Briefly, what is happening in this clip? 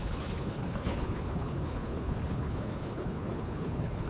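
Steady wind buffeting the microphone, a continuous low rumble mixed with a rushing roar like surf.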